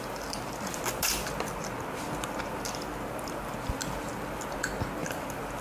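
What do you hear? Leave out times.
A person eating curry and rice by hand: chewing and the soft squish of rice being mixed in gravy on a plate. Scattered short clicks run through it.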